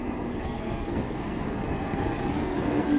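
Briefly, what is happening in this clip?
CC 206 diesel-electric locomotive running light past at close range.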